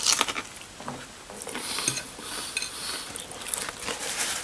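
Light handling sounds: small clinks of a plate or cutlery and the rustle of a paper towel being picked up.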